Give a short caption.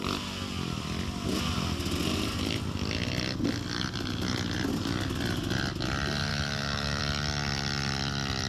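Dirt bike engines running at low revs.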